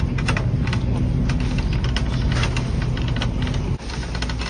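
Red plastic shopping cart being pushed along a smooth store floor: a steady rolling rumble from its wheels with irregular light clicks and rattles. The rumble drops away about four seconds in.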